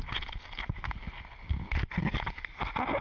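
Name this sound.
sailboat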